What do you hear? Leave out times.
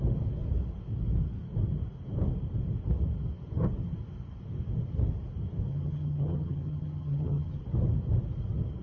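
Continuous low rumble of distant explosions.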